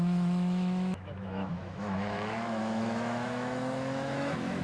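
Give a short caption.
Rally car engine accelerating hard through the gears.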